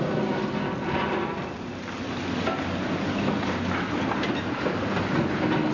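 Demolition excavator's diesel engine running while its hydraulic crusher breaks concrete off a building, with scattered cracks and clatter of falling rubble.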